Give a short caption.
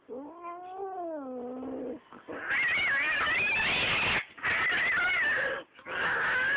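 A cat yowling loudly again and again in long caterwauls that rise and fall in pitch.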